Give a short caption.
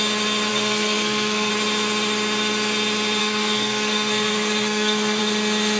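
Two-stroke petrol engine of a T-Rex 700 gasser RC helicopter running steadily at high rpm.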